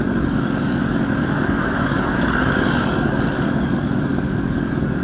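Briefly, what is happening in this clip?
Inline-four sport motorcycle engine running steadily.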